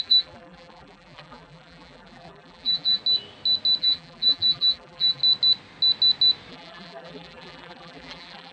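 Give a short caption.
Diamond Selector II gemstone tester beeping.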